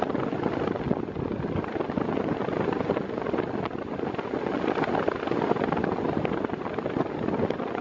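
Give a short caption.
Mondial Turbo Force 8 40 cm electric fan, fitted with a four-blade propeller in place of its eight-blade one, running at full speed: a steady rushing of moving air with the motor's hum.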